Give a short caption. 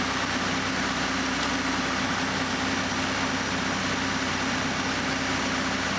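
Backhoe engine running steadily at an even pitch while its boom raises a load on a tow strap.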